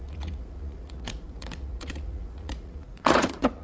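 Aluminium briefcase's combination lock wheels clicking irregularly as a finger rolls them, then a loud clack about three seconds in, with a second snap just after, as the latches spring open.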